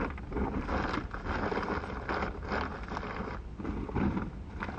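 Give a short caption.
Rustling and shuffling as someone handles things in the back of a car through the open rear hatch.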